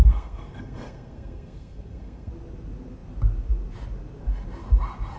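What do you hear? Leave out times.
Kitchen knife sawing through the crusts of white sandwich bread on a wooden cutting board: scratchy rasping strokes in three short spells, with a few dull knocks on the board.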